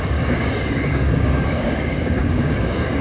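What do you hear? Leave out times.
Qube container freight train's loaded flat wagons rolling past at close range: a continuous, steady rumble of steel wheels on the rails, with faint steady high tones above it.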